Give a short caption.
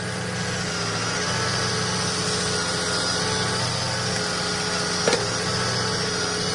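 Knuckleboom grapple truck's engine and hydraulics running steadily, with a constant whine over the engine hum, as the grapple picks up logs and pine branches.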